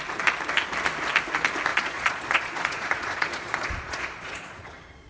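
Audience applauding, with a few sharp nearby claps standing out. The applause dies away over the last second or so.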